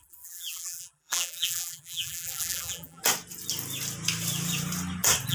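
Small birds chirping in short, repeated downward chirps, with three sharp knocks about two seconds apart and a low steady hum in the second half; it all cuts off abruptly near the end.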